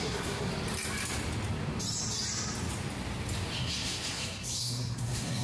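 Parrots squawking: several short, harsh calls one after another.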